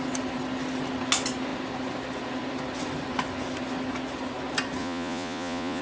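Light metallic clicks and taps from hands working the top cap of an ATV carburetor as it is loosened. The sharpest click comes about a second in, and a steady low hum runs underneath.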